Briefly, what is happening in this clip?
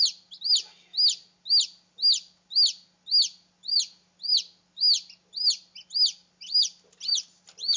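Newly hatched chick.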